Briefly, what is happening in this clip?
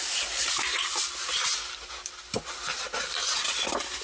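Pages of a large hardcover photobook being turned and smoothed down by hand: faint paper swishes and rubbing with small ticks.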